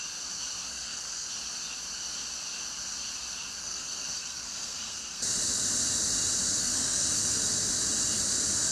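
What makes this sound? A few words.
ambience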